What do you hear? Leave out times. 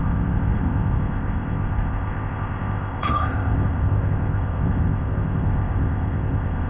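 Steady low road and engine rumble heard inside a car's cabin at highway speed.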